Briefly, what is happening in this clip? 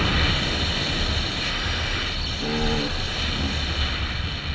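Dirt bike engine running while riding a dirt trail, its revs rising and falling in short runs as the rider accelerates and shifts, with steady wind noise on the helmet-mounted camera.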